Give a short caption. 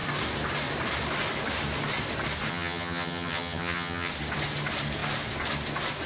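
Flowmaster mail inserter with its SF1 sheet feeder, accumulator and folder running, a fast, steady clatter of paper-handling mechanisms over a low machine hum.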